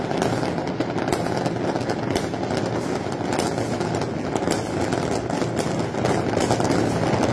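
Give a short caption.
A dense fireworks barrage: many rapid cracks and pops that run together into a continuous din, with no let-up.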